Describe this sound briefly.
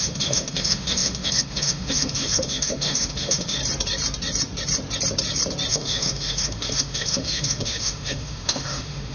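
Metal spatula scraping and clanking rapidly against a steel wok as fried rice is stir-fried and tossed, with a light sizzle underneath.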